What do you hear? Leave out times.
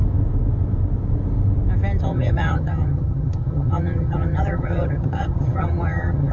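Steady low road and engine rumble inside a moving car's cabin, with a voice speaking now and then over it.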